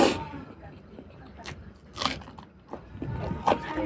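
Close-miked eating sounds: wet chewing and mouth smacks from someone eating rice and pork fry, in several short bursts, the loudest right at the start.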